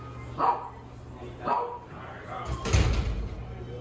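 A dog barking three times, short single barks about a second apart, the last one the loudest.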